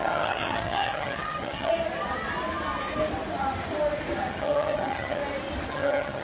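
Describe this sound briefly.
Several spectators' voices shouting and calling over one another, over the steady splashing of freestyle swimmers racing through the water.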